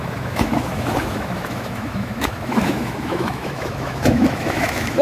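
Muddy floodwater running and splashing across a dirt track, while a hoe strikes the mud and gravel three times, about two seconds apart. Near the end a man's voice gives a short loud call.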